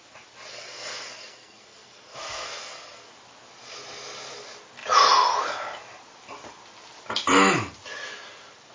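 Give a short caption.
A man breathing hard through his mouth and blowing into cupped hands while sitting in ice water: cold-shock breathing.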